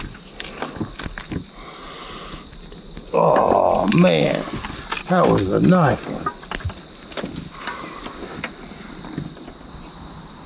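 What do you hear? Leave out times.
Steady high-pitched drone of insects, with a few sharp clicks or knocks scattered through it.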